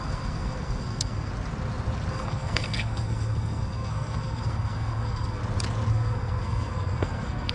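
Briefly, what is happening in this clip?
Steady low rumble of outdoor background noise.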